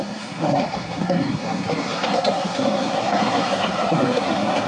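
Diesel engine of an SDLG wheel loader running as it pushes dirt with its bucket, uneven at first, then louder and steady from about a second in.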